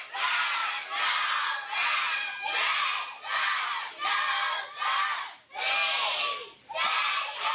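A group of children shouting together in unison, loud voices in a steady rhythm of about one shout every three-quarters of a second, with a brief break about five and a half seconds in.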